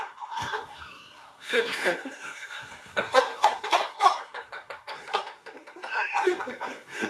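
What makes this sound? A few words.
laughter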